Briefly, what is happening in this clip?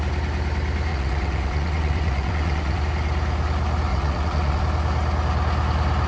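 Detroit Diesel 8V71 two-stroke V8 diesel running just after a cold start.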